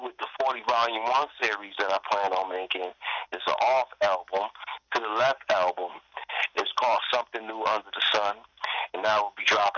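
Speech only: a man talking steadily over a telephone line, his voice thin and cut off in the highs.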